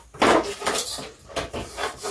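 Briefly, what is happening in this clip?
Someone rummaging by hand to find something: irregular rustling, shuffling and light knocks of objects being moved about.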